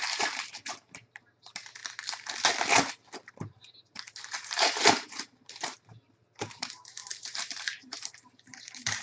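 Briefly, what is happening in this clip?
Shiny foil baseball card pack being torn open and peeled apart by hand: crinkling and tearing of the wrapper in six or seven short spells with brief pauses between.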